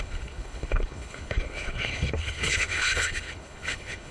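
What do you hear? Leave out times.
Footsteps shuffling and crunching through wet fallen leaves, a scratchy rustle at each step.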